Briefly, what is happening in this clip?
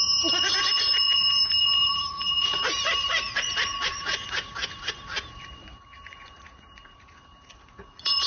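Chrome desk service bells struck by cats' paws.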